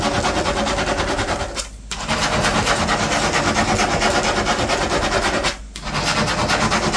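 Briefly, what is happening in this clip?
Plastic ballpoint pen scribbling loops on a stack of paper on a clipboard.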